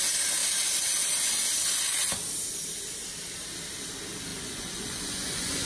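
CNC plasma cutting torch, fed by a 100-amp plasma power source, cutting through 20 mm steel plate: a loud, steady hiss that cuts off suddenly about two seconds in as the arc goes out at the end of the cut. A much quieter hiss carries on after it.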